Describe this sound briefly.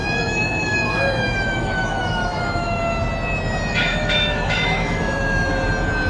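Siren of the Red fire truck character vehicle wailing in two long, slow rises and falls over a low engine rumble.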